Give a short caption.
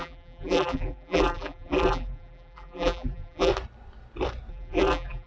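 Close-up biting and chewing of crisp deep-fried pork rinds (chicharon).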